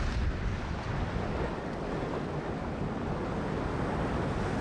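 Sea swell washing and surging against the rocks below, a steady noise, with wind rumbling on the microphone.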